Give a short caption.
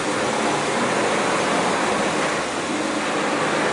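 Trains rolling over the station approach tracks: a steady rumble of wheels on rail.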